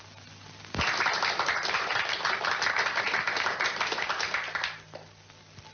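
A group of people clapping, starting suddenly about half a second in and dying away about four seconds later. A steady low hum runs underneath, with a single sharp click near the end.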